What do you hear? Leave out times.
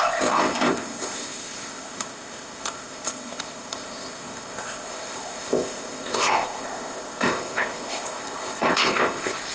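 Chopsticks scraping and clinking against a frying pan and a ceramic bowl as food is pushed out of the pan, in several short bursts of clatter.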